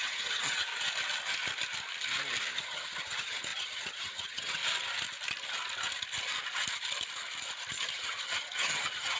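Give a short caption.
River snail shells clinking against each other and against an aluminium pot as they are washed in water. Scattered clicks and short clatters come first.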